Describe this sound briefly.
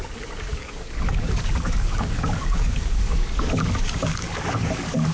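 Kayak gliding down a river.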